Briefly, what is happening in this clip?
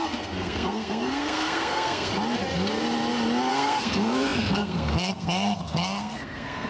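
Rally cars' engines revving hard as they pass on the special stage, pitch climbing and dropping again and again through gear changes and lifts.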